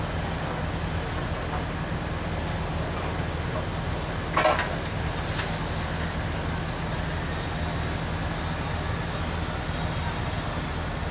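Steady low rumble of fire apparatus engines running at the fire scene, with a single sharp bang about four and a half seconds in.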